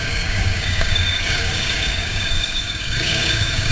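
TVS Apache RTR 160 4V single-cylinder motorcycle on the move, heard from the rider's seat: a low rumble of engine and wind as the bike slows under its rear drum brake. A thin steady high tone comes in about a second in.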